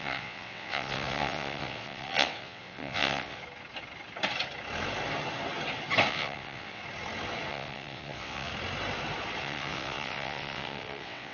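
JCB 3DX backhoe loader's diesel engine running steadily while the machine works, with four sharp knocks over the first six seconds or so.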